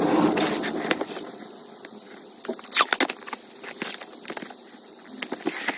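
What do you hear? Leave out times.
Hands and tools working materials at a leather-crafting bench: irregular clicks and taps with stretches of scraping and rustling.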